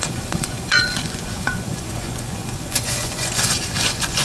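Hot coals being put onto the lid of a cast-iron Dutch oven: a few sharp metallic clinks in the first second or so, one of them ringing briefly, then light scraping and crackling of the coals.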